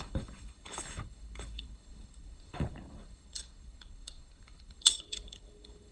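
Plastic LEGO bricks handled and pressed together: a string of small irregular clicks and rattles, with one sharper snap about five seconds in.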